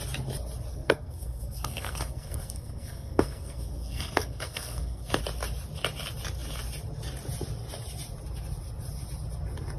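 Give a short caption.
Packed baking soda being squeezed and crumbled by hand in a plastic tub: faint, irregular crunching with scattered sharp crackles as the clumps break.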